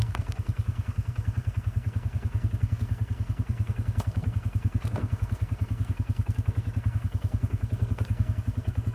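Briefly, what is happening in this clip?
John Deere tractor engine running steadily, with some rattling and clatter.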